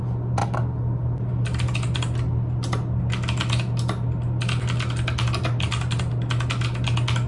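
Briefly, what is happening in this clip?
Typing on a computer keyboard.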